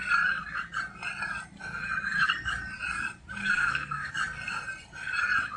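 A metal spoon scraping around the bottom of a bowl as it stirs liquid mercury in sulfuric acid, a grating stroke repeating a little more than once a second.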